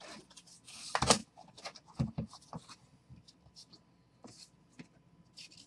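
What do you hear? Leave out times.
Trading cards and card packs handled on a tabletop: irregular taps, clicks and knocks, with a few short rustles of wrappers and card stacks.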